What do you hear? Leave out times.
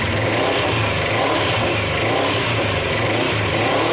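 Suzuki GS500 air-cooled parallel-twin engine, freshly assembled from parts of four engines, being started for the first time. A loud, steady mechanical sound comes on suddenly and runs on, with voices faintly beneath it.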